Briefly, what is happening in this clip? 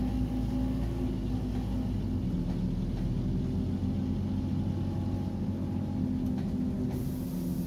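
Scania OmniCity bus heard from inside the passenger cabin while driving: the engine and driveline running with a steady whine, their higher tones slowly rising and falling as the bus changes speed.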